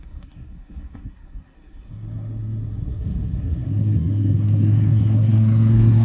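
A motorcycle engine approaching, faint at first and coming in about one and a half seconds in, then growing steadily louder as it nears.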